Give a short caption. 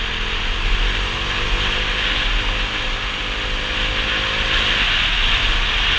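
Motorcycle running along at road speed, wind rushing hard over the camera microphone; the engine note rises and falls with the throttle.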